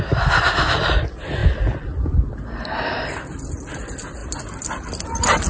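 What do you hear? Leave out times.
Irregular crunching footsteps through deep snow.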